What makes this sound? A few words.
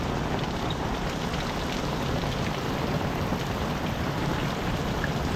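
rain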